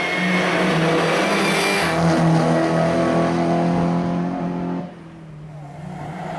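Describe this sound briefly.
Peugeot 308 Racing Cup's turbocharged four-cylinder engine at racing speed, its note rising and falling as the car is driven hard through the bends.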